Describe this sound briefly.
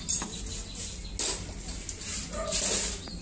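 Irregular short scrapes and rustles from handling work on the door.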